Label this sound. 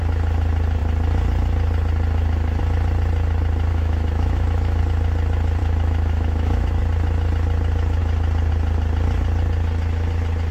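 car engine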